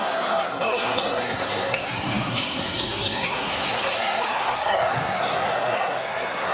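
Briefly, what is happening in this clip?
Handball game sounds in a sports hall: the ball knocking on the court floor.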